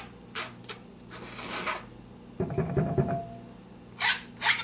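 Rubber spatula scraping kefir grains against a plastic mesh strainer in a string of short scraping strokes, with a break of about a second midway.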